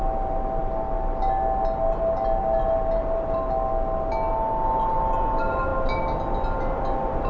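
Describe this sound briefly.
Wind chimes ringing.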